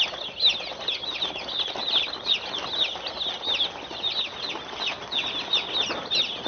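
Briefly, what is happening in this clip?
A brood of baby chicks peeping.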